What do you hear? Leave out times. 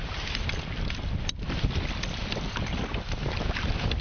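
Gusty wind buffeting the microphone, with choppy water lapping around a kayak.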